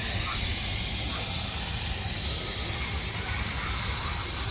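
Steady hissing from something on the cooking setup, with a low rumble underneath.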